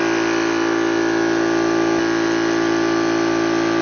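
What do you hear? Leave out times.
Yong Heng two-stage piston high-pressure air compressor running steadily under load with an even mechanical hum.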